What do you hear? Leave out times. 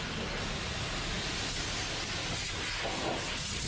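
High-pressure water spray from a coin-operated car-wash pressure-washer wand hissing steadily as it blasts a truck's tyre, wheel well and lower body, washing off road salt and grime.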